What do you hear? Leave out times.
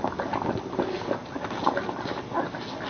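Young Boxer puppies moving about and sniffing on a carpet mat: a scatter of small, irregular clicks and soft noises, with no clear bark or whine.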